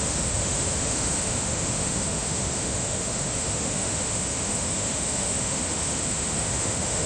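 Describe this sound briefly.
Heavy ocean surf breaking over coastal rocks and surging through them.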